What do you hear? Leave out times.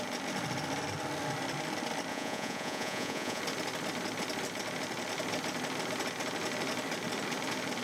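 1980s Suzuki DT-25 two-stroke outboard running steadily on a test stand, not running as smoothly as it should.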